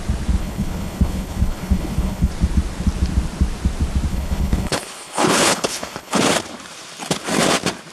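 A low, fluttering rumble of wind buffeting the microphone for several seconds. Then boots crunching through snow, a step about every second.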